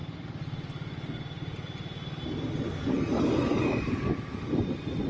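A small motorcycle engine running with a fast, even pulse. From about halfway through, a louder, uneven rumble of road and wind noise comes in.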